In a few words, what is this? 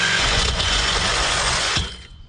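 power tool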